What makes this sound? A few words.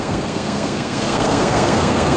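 ocean surf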